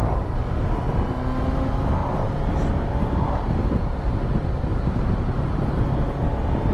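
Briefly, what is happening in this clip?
Suzuki GSX-S1000GT's inline-four engine revving up and pulling through the gears at riding speed, several rising sweeps in pitch, heard from inside a motorcycle helmet. Heavy wind noise rumbles underneath, picked up by a cheek-pad microphone that points downwards.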